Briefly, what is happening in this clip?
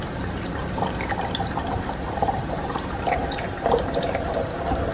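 Red wine poured from a bottle through an aerating funnel into a glass decanter.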